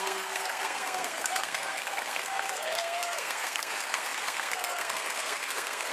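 Large stadium crowd applauding at a tennis match: steady, dense clapping with a few voices calling out over it.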